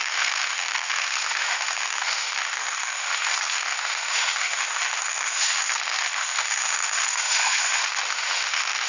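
Steady rain pattering and hissing in the open, a dense crackle of countless small drops. A faint thin high tone comes and goes in the middle.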